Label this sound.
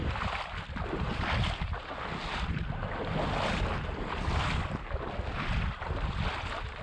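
wading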